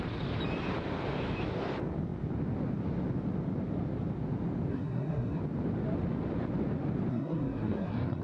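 Loud wind buffeting the microphone during a tandem parachute descent under an open canopy, a steady rushing noise. The hiss thins out about two seconds in.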